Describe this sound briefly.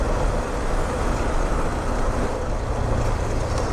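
Motorcycle engine running under way, recorded from the rider's position with wind rushing over the microphone.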